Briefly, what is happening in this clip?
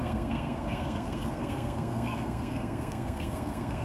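Muscovy ducklings peeping.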